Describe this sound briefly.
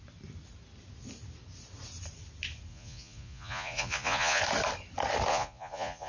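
Handling noise from a plastic toy army truck.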